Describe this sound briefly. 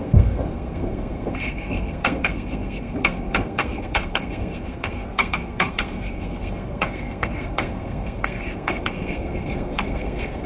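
Chalk writing on a blackboard: a run of short, sharp taps and scratches as words are written.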